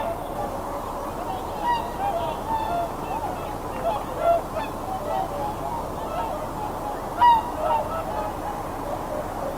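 A flock of swans calling on the water: many short calls overlapping throughout, one louder call about seven and a half seconds in.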